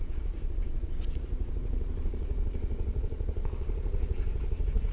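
A motor engine running steadily, with a rapid, even low throb.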